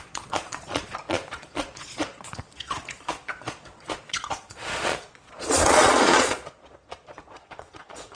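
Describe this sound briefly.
Close-miked eating of kalguksu noodles and spicy napa cabbage kimchi.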